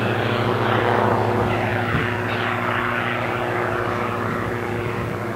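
Propeller aircraft's engine droning steadily, slowly getting fainter.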